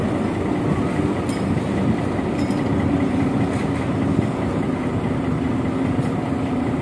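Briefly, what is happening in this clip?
An engine running steadily with a low hum, and a few brief knocks over it.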